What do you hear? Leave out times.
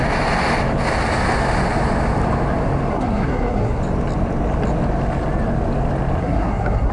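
Sea-Doo GTX 155 jet ski's four-stroke engine running at speed with a steady tone.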